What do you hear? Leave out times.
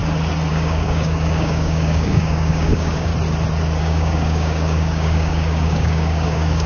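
A steady low engine-like hum runs under wind and water noise on a small sailboat under way.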